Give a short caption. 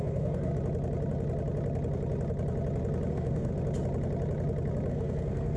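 Old stationary engine with a large belt pulley, running steadily at an even speed.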